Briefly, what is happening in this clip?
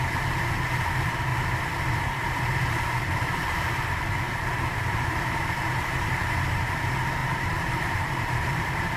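150 hp Evinrude outboard motor running steadily at high speed, its pitch holding constant throughout.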